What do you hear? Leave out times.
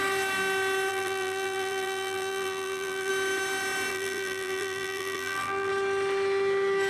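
High-speed router spindle of a flatbed CNC cutting plotter milling acrylic sheet.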